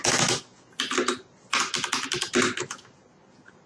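Typing on a computer keyboard: quick runs of key clicks in several short bursts.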